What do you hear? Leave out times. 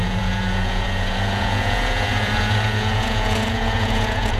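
A 1-litre stock car's engine heard from inside its stripped cabin, revving up in rising sweeps along the straights and dropping back for the bends, several times over. Underneath runs a steady deep rumble.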